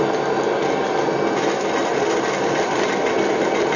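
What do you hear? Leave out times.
Upright vacuum cleaner running on suction alone, its brush roll and belt removed: a steady motor hum with a high whine, and a few sharp clicks as popcorn pieces are sucked in.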